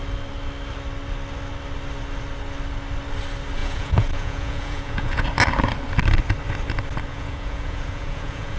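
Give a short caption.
Motor scooter engine running under heavy wind rumble on the microphone.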